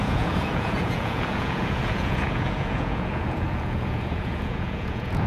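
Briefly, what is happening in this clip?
Road traffic noise.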